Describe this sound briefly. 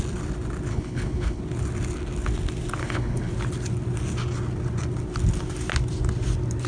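Felt-tip marker scratching along fabric as it traces around a paper pattern, with light paper rustles and small clicks from the sheet being held and shifted. A faint steady hum sits underneath.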